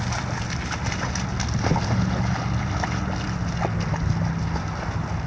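A dog splashing and wading through a shallow, muddy puddle, with scattered sharp splashes. A steady low hum runs underneath.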